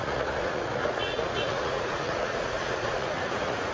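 Loud, steady street-market ambience: an even wash of traffic and crowd noise, with a few short high chirps a little over a second in.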